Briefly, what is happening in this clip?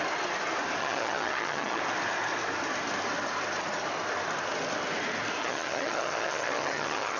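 Model train rolling on metal track, heard from a wagon riding in the train: a steady, dense rattle of metal wheels on the rails.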